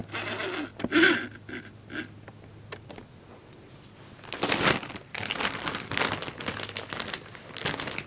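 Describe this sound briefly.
Plastic bag crinkling as it is handled.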